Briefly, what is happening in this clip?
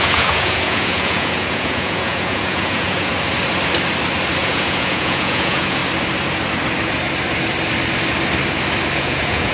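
Heavy downpour heard from inside a moving bus: a steady rush of rain and road spray, with a low engine hum underneath.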